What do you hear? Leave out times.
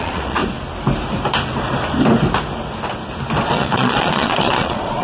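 Handling noises as a cushion is pushed in against the back of a wooden chair with a person seated on it: scattered soft knocks and taps.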